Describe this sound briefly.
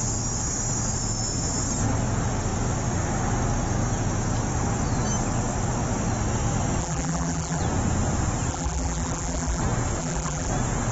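An insect chorus making a continuous high-pitched trill.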